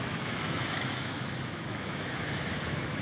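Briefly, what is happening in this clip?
Street traffic: motorcycle and motorized tricycle engines running and passing close by, a steady engine drone with road noise.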